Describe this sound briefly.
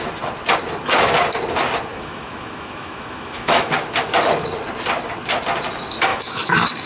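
Small dog whimpering and yipping, over clusters of sharp clicks and rattles.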